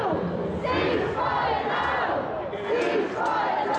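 Crowd of marching protesters chanting and shouting slogans together, many loud voices.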